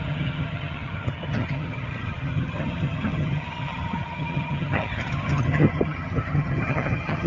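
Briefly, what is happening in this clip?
Tata Hitachi 210 crawler excavator's diesel engine running under working load.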